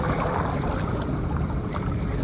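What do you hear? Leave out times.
Steady, low seaside background noise: wind and small waves lapping against the rocks of a seawall.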